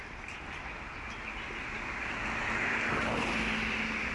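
A car passing by on the street: engine and tyre noise swells to a peak about two and a half seconds in and then fades, over steady traffic hum.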